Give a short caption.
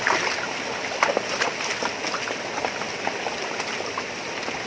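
Shallow river running steadily over rocks.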